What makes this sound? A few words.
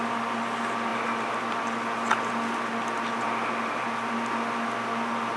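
room tone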